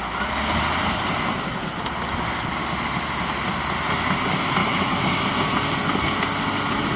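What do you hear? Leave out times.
Caterpillar D6 crawler dozer's diesel engine running steadily while the dozer pushes brush and root balls.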